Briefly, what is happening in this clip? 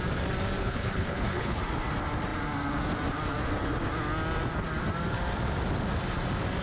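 Rotax Senior kart's 125 cc single-cylinder two-stroke engine on a flying lap. Its pitch climbs as it accelerates and drops away going into the corners, over and over.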